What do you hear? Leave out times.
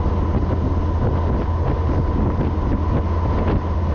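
Freight train running steadily: a deep continuous rumble with a thin steady tone through it and wind buffeting the microphone.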